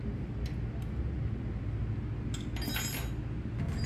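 Metal clinks and ringing taps of a spanner and bolts as an engine side cover is unbolted. There are a few light clicks in the first second, a cluster of ringing clinks about three seconds in, and more near the end.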